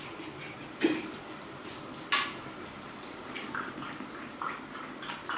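A dog drinking from a metal bowl: wet, irregular lapping, with two sharp clicks about a second and two seconds in.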